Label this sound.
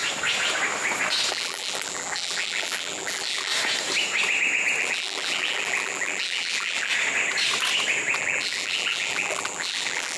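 drongo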